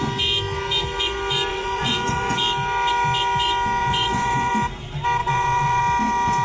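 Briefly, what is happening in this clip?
Several car horns honking at once, some held steady and some tapped in quick repeated beeps, over the low sound of slow-moving car engines.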